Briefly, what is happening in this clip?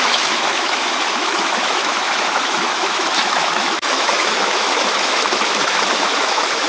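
Shallow rocky stream running over stones, a steady rushing and rippling of water.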